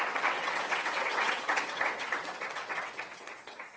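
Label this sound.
applause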